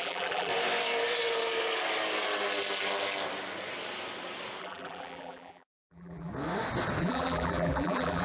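Holden Commodore V8 Supercar engine running hard at high revs. Its level drops suddenly a little over a third of the way in, then fades away as the car moves off. After a brief silence, a different loud sound with many rising and falling pitches begins.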